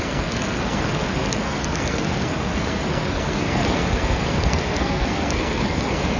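Steady rain falling on a railway station platform and tracks.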